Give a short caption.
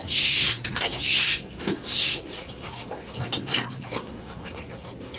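A pig eating wet coconut-pulp mash from a concrete trough.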